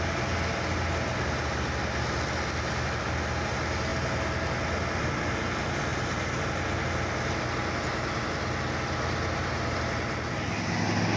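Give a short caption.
Crawler bulldozer's diesel engine running steadily under load as it tows a loaded logging truck up a muddy slope.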